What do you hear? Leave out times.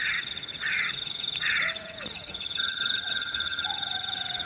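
Night insect chorus: crickets and other insects trilling in steady, evenly pulsed rhythms.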